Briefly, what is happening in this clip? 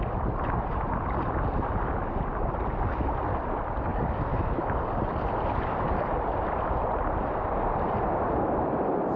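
Steady rushing of wind buffeting the microphone and water streaming past while surfing a wave.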